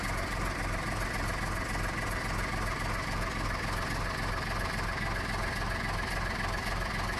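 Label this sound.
truck engine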